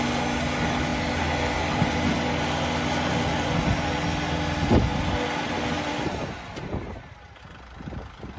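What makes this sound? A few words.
tractor engine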